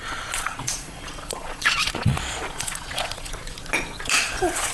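Eating at the table: chewing on fried chicken wings, with scattered light clicks of cutlery and dishes and a soft low thump about two seconds in.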